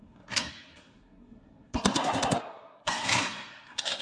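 Hammer striking steel letter punches to stamp an L and an O into a metal motor-mount bracket: one blow about half a second in, a quick run of blows around two seconds in, then two more blows near the end.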